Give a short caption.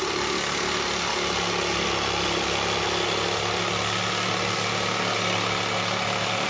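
Skil 400 W electric jigsaw cutting across a wooden board.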